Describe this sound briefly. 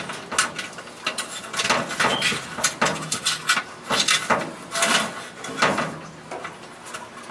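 A bundle of furnace wires being pushed through a grommet in a sheet-metal panel.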